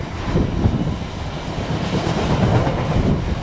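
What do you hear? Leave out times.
Container freight train passing at speed.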